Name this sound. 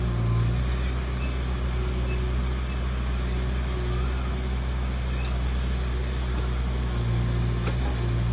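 backhoe loader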